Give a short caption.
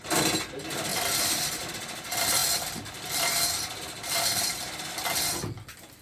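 Manual chain hoist being hauled hand over hand to lift an engine block.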